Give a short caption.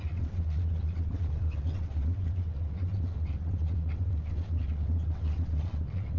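Steady low road rumble heard inside a moving vehicle's cabin at highway speed: engine and tyre noise.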